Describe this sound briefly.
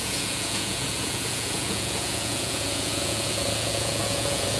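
Automatic coil nail welding machine (Uniwin AJD 100) running while welding and coiling nails: a steady mechanical hum with a hiss over it.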